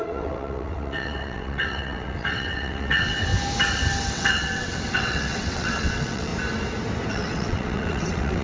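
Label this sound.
train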